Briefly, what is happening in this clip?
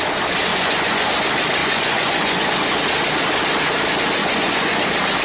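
Aircraft piston engine on a bare Command-Aire fuselage frame running steadily on a ground run, its wooden propeller turning. Loud and even, with rapid exhaust pulses.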